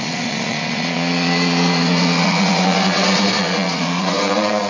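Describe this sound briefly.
Gasoline two-stroke engine and propeller of a radio-controlled Pitts Special model biplane running steadily. It fades as the plane moves away down the runway.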